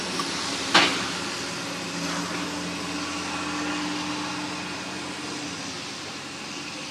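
Garbage truck engine and machinery running at a distance: a steady drone, with a low hum that holds for a few seconds and then fades. A single sharp knock about a second in.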